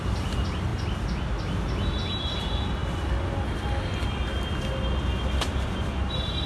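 Outdoor ambience: a steady low rumble with faint, high bird chirps, a few short ones and two thin held notes, around a third of the way in and near the end.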